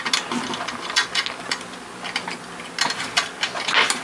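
Small scattered clicks and taps of screws, a nut and a motor mount plate being handled and fitted by hand, with one sharper click about four seconds in.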